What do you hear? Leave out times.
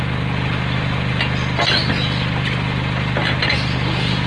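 Scattered metallic clicks and clinks as hand tools are handled at a car wheel.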